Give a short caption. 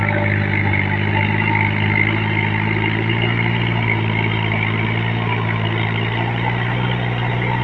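Small tractor engine running steadily while pulling a rotary tiller through a flooded paddy, its pitch shifting a little with load.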